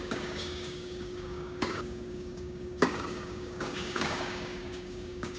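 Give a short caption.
Tennis balls struck by rackets and bouncing on an indoor hard court, a string of sharp knocks that echo in a large hall.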